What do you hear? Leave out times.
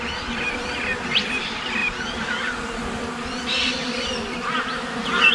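Honey bees buzzing around a hive entrance, a steady low hum, with birds chirping and chattering throughout in quick runs of short calls.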